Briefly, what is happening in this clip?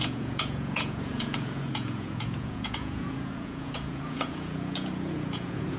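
Chopsticks clicking and tapping against the pot rim and ceramic bowl as instant noodles are scraped out of a small electric cooking pot.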